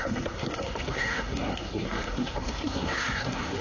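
Crows cawing a few times in the background, short harsh calls spaced a second or two apart.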